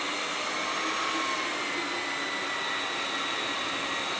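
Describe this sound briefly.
Electric diamond core drill on a rig stand, running steadily as it wet-bores into a concrete floor. Its motor whine wavers slightly in pitch as the bit cuts.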